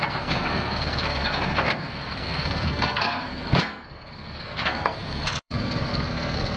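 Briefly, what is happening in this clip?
Caterpillar 3126 inline-six turbo diesel of a Sterling LT7500 dump truck, running steadily at a constant speed.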